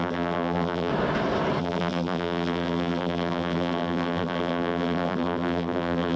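Aero L-39 Albatros jet trainers flying overhead, their single turbofan engines making a loud, steady jet noise.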